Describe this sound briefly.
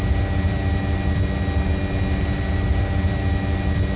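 Quadcopter drone's motors and propellers buzzing steadily.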